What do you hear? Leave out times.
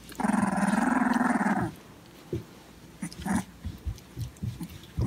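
Puppies, about two and a half weeks old, growling in play: a short rough growl.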